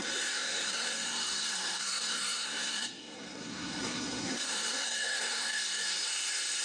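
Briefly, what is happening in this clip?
Wet tile saw's diamond blade grinding through a glass bottle as the bottle is turned against it: a harsh, gritty scraping over the motor's steady hum.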